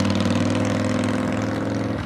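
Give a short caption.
Cruiser motorcycle engines pulling away.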